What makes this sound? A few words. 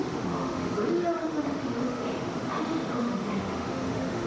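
train coupling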